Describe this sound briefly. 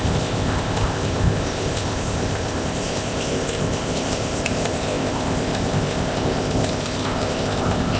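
Intestines sizzling steadily on a wire grill over charcoal, with a few light clicks of tongs and scissors against the grill, over a steady low hum.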